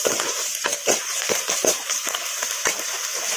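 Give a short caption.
A metal spatula scraping and clicking irregularly against an iron kadhai, stirring sliced onions frying in hot oil, over a steady sizzle.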